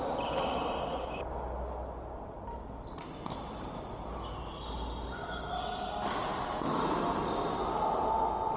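Badminton rally: several sharp racket hits on the shuttlecock and sneakers squeaking on the court floor, echoing around a large hall with a steady murmur of other play.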